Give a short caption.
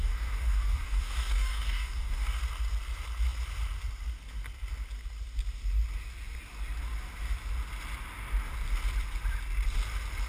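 Wind buffeting a GoPro's microphone at skiing speed, a steady low rumble, with a hiss of skis sliding and carving on snow.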